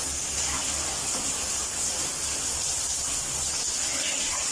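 Handheld shower spraying water onto a dog in a plastic bucket, a steady hiss.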